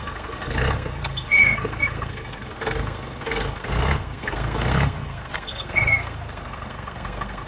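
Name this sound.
jeep engine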